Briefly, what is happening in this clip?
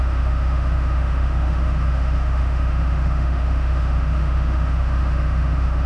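Telehandler's diesel engine running steadily at low revs while its boom lifts a roof truss.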